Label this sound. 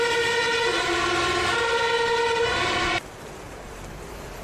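siren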